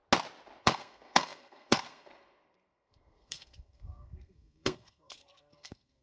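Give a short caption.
Competition gunfire at close range.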